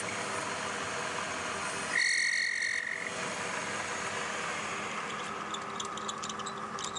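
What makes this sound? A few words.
metal lathe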